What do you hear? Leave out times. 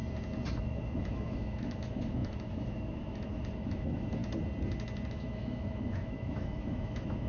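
Electric narrow-gauge railcar running along the track, heard from inside the driver's cab: a steady low rumble of motors and wheels.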